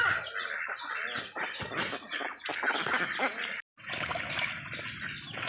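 The end of a rooster's crow, falling in pitch and cutting off in the first half-second; then faint chicken clucking and scattered splashing as a Muscovy duck bathes in shallow water, with a brief drop to silence just before the middle.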